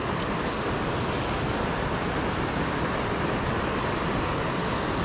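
Steady rush of creek water running over rocks and riffles.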